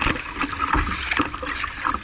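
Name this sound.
kayak hull water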